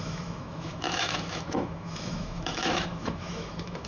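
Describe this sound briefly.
Knife cutting through a baked pizza crust on a wooden board.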